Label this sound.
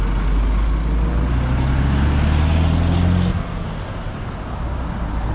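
road traffic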